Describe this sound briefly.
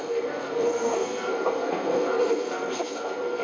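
Nankai limited express 'Koya' train pulling out of a station and passing over a level crossing on a curve. Its wheels squeal in repeated high-pitched bursts, and its wheels clack over the rail joints. The crossing's warning bell rings steadily.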